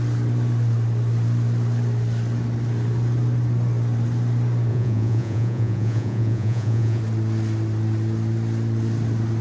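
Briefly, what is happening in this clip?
Jet ski engine running steadily at cruising speed.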